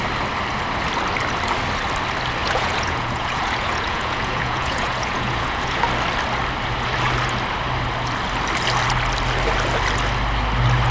Drava river, Slovenia - flux
from very near - subtle waves